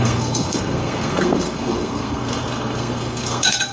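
Light clinks of a metal fork and dishes, with a short cluster of sharp clinks near the end as the fork and meat meet the glass bowl and wire rack of a Flavor Wave countertop oven.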